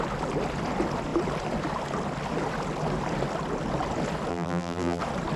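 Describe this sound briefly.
Steady wash and splash of water along the hull of a pedal-driven kayak moving across a calm lake.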